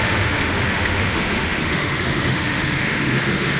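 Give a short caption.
Steady rush of water flowing along an irrigation canal.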